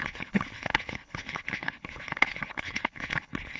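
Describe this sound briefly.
A runner's strides crunching on a gravel track, heard through a body-worn camera as a rapid, continuous crackle of scuffs and knocks.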